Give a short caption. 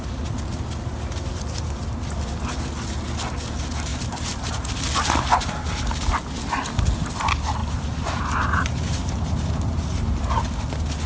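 A Doberman and a black puppy tussling over a rope toy: scuffling on dry grass.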